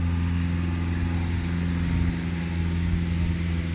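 An engine idling nearby: a steady, low, even hum.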